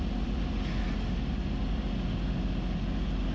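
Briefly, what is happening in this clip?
Steady low rumble of engine and tyres on the road, heard from inside a moving car's cabin.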